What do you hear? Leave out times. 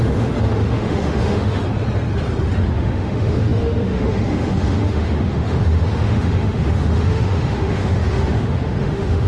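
A double-stack container freight train rolling past: a steady rumble and clatter of steel wheels on rail, with faint thin squealing tones.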